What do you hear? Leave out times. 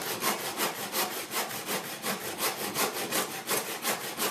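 Little Buck 15-inch buck saw with a Swedish steel blade cutting through a maple log about 5.5 inches thick, in steady back-and-forth strokes with an even rhythm.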